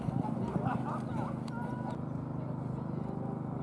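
Ponies' hoofbeats on a sand arena surface during the first half, over background voices and a steady low hum.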